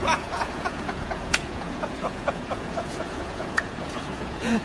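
City street noise with traffic running steadily, broken by two sharp clicks, one about one and a half seconds in and one near four seconds.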